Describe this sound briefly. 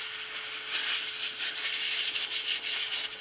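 Dog grooming dryer blowing a steady rush of air through its hose nozzle onto a wet coat, with a constant motor hum underneath; the airflow's loudness wavers slightly as the nozzle moves.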